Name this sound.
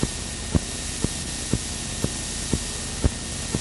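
hum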